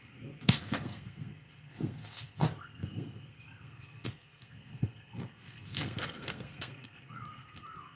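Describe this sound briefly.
A metal chain clinking and rattling in short, irregular clicks as it is moved and handled.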